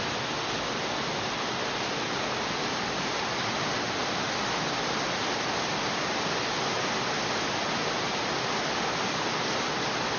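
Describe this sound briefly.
Steady rain falling on a wet concrete yard: an even, unbroken hiss.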